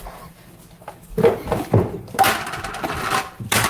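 Kitchen clatter: plastic ice cream tub lids set down on a countertop and metal spoons knocking and scraping in the tubs, a handful of short knocks and scrapes.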